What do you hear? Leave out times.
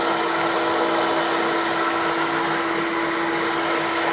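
Milling machine motor and spindle running steadily with a fixed hum.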